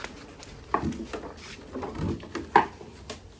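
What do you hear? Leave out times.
Irregular wooden knocks and clicks from the twisting sticks and ropes of a taiko-stretching rig as the ropes are twisted tighter to tension the new drum head.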